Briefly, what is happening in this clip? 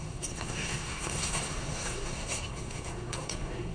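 A steel spoon clinks and scrapes against a small bowl and the rim of a steel pot, scraping ground spice paste into the water.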